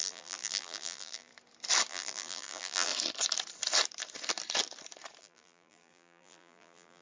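Trading card pack wrapper being torn open and crinkled by hand: dense, rapid crackling that stops about five seconds in.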